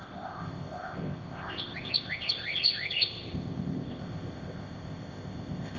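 A bird calling: a quick run of five chirps, each sweeping upward, about one and a half seconds in, over faint low background noise.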